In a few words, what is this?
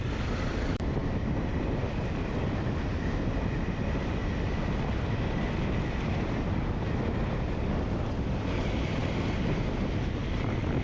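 dirt bike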